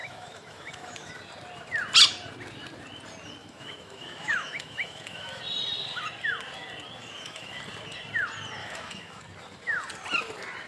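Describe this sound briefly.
Birds chirping.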